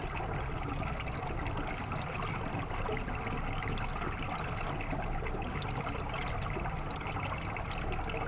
Bonaforth Schleuse Kanurutsche
World Listening Day, Bonaforther Schleuse, Kanurutsche, Hydrophone + ZoomH4